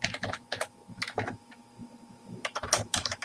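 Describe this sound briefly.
Computer keyboard typing: irregular runs of keystrokes with short pauses between them, over a faint steady hum.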